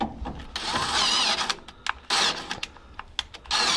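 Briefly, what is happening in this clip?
Cordless drill run in short bursts, drilling out a bolt hole in the steel car frame at the sway bar mount.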